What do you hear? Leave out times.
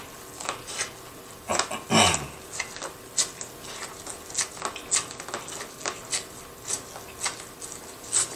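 Close-up biting and chewing of kernels off a corn on the cob: a steady run of small crunches and clicks.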